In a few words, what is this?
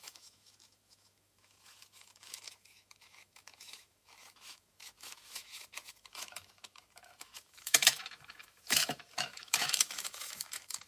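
scissors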